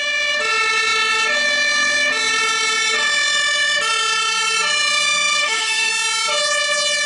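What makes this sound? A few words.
fire engine siren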